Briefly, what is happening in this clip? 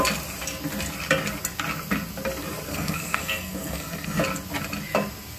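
Wooden spatula stirring mixed nuts and raisins roasting in ghee in a stainless steel pot: irregular scrapes and light rattles of nuts against the metal, over a low sizzle of the ghee.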